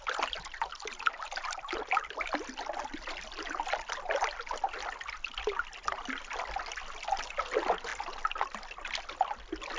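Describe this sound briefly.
Shallow stream running and trickling over stones, a steady babble of open water.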